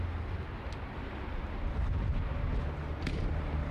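Steady low rumble of distant road traffic, with a single sharp click about three seconds in.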